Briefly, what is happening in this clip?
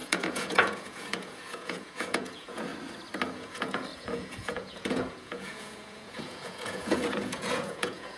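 Irregular clicks, taps and scraping of hand work, as binding wire is bent and twisted.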